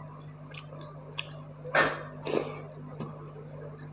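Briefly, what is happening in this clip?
A person chewing mouthfuls of rice and fried food close to a clip-on microphone, with many small sharp mouth clicks and a handful of louder ones spread through.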